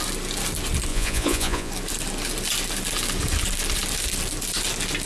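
Eating sounds: a fork clicking on a bowl, chewing, and a paper napkin crinkling, heard as scattered small clicks and rustles.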